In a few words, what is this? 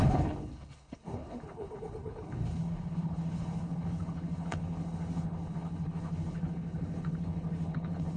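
truck engine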